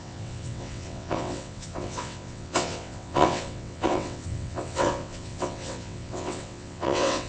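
Plastic spatula scraping around the edge and under a moong dal chilla on a non-stick pan to loosen the cooked, crisp pancake: about eight short scrapes starting about one and a half seconds in, the last one longer, over a faint sizzle of oil.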